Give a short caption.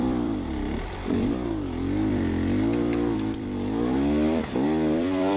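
Off-road dirt bike engine being ridden hard, revving up and falling back again and again as the throttle is worked, with a few short drops when the throttle is shut.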